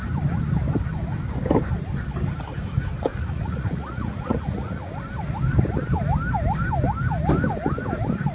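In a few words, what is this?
outdoor ambience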